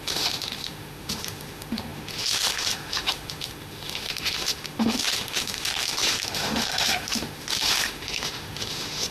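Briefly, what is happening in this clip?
Small plastic bags of diamond painting drills crinkling as they are handled and laid out on a wooden table, in irregular bursts with short pauses between them.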